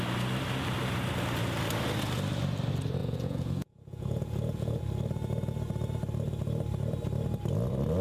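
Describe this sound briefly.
Mazda REPU pickup's rotary engine.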